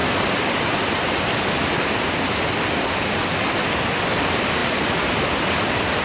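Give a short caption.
Whitewater river rapids rushing steadily around a boulder.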